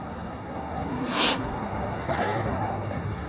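Steady low outdoor hum of distant traffic, with one brief rustle about a second in.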